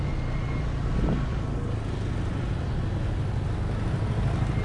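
Steady low rumble of a motorbike being ridden along a city street.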